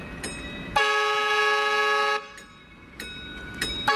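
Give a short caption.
A train's air horn sounds three blasts.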